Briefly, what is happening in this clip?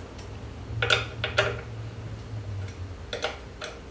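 Scattered sharp metallic clicks and clinks in irregular clusters as hand tools and hardware knock against the aluminium plates of a CNC router carriage being assembled by hand.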